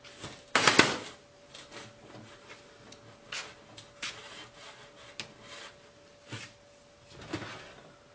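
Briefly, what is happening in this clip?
Metal hydraulic-cylinder parts and hand tools knocking and clinking on a steel workbench.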